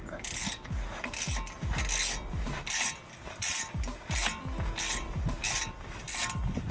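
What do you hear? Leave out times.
Hand ratchet with a hex bit turning a front brake caliper guide-pin bolt.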